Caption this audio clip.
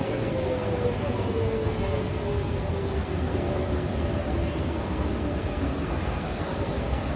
Soundscapes > Urban
Nationaltheatret Train Station Ambience
This is an audio recording of the ambience of Nationaltheatret railway station in the city centre of Oslo. The recording was made on an iPhone SE using the built-in internal microphone.
announcement, station